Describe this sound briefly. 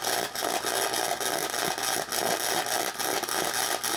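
Arc welding on scrap metal: the arc crackles and spits steadily while a bead is laid.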